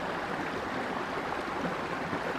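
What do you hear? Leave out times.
Mountain stream running over rocks.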